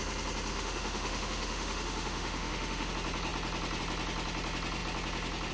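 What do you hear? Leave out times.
Eicher two-cylinder diesel engine running steadily on test after a fresh oil and filter service, with an even, rapid beat from its firing strokes.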